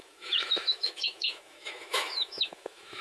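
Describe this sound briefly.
Young chick peeping: runs of short, high peeps that slide downward.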